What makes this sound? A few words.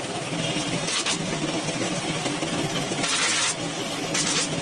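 machine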